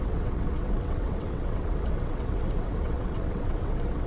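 Steady car cabin noise from a car idling while stopped, heard from inside the car.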